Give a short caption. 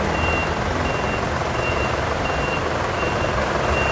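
Reversing alarm of an Isuzu Elf minibus sounding a steady series of high, evenly spaced beeps as it backs up, over the low rumble of its running engine.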